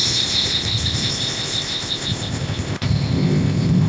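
Insects chirring faintly, a steady high, fast pulsing over a low hum. The sound cuts out for an instant about three seconds in.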